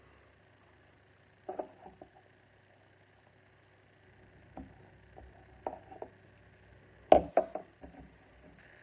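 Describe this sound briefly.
Scattered clicks and knocks of plastic Lego bricks and a sticker sheet being handled and set down on a table, over a faint steady hum.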